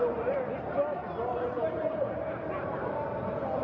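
Men's voices talking and calling out, overlapping, in a large indoor hall, with no single clear speaker.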